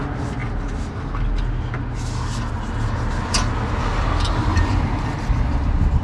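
Steady low rumble of distant road traffic, with a few faint clicks as a hand works the oxygen sensor wiring connector.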